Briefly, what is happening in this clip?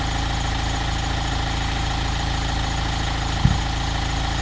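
Mahindra Thar's engine idling steadily.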